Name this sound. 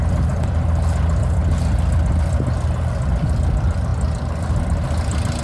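aircraft engine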